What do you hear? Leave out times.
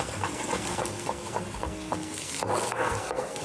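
Kitchen knife chopping smoked beef, garlic and onion on a wooden cutting board, a quick irregular series of knocks, over the steady sizzle of mushrooms frying in a pan.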